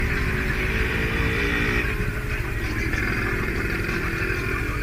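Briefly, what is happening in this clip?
Small scooter engine idling steadily.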